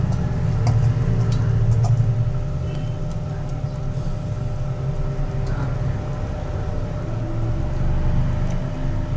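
Steel pot of masala water with prawns at a rolling boil over a stove on high heat: a steady low rumble with a few faint bubbling ticks.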